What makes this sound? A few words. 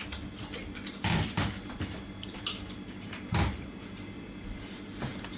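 knock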